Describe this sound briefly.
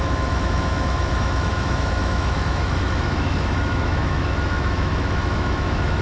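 Steady, loud machinery noise of a ship's engine room: a deep hum with several steady whining tones above it, no break or change.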